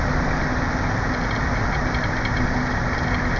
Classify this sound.
Soundscapes > Nature